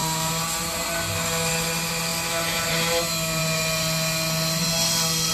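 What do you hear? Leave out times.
Vevor 3018 desktop CNC router cutting 5.5 mm acrylic: the spindle motor's steady whine.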